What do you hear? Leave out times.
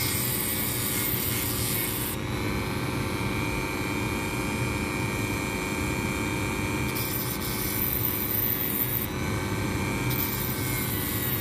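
Small rotary tool fitted with a thin metal cutting disc, running steadily with a whine. Several bursts of grinding cut in as steel safety-pin wire is pressed against the spinning disc.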